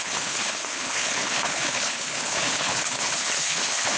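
Chicken drumsticks deep-frying in a pot of hot oil: a steady sizzle from the hard-bubbling oil around the freshly added raw chicken, with a few faint crackles.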